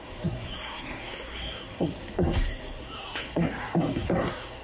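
Kitchen knife slicing through a raw whole chicken and striking the cutting board beneath: several dull knocks, most of them in the second half.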